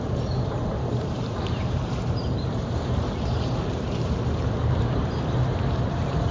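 Steady low outdoor rumble with a soft wash of water or wind noise, growing slightly louder near the end, and a few faint high chirps.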